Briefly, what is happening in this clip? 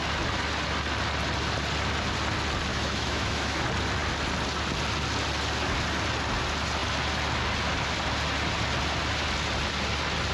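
Heavy equipment running steadily while grading passes are made on a freshly rocked gravel road: a loud, even rushing noise over a constant low hum.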